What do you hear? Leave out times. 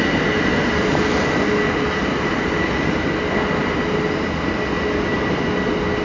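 Electric multiple unit train running away along the line, its rolling noise slowly fading, with a steady high whine throughout.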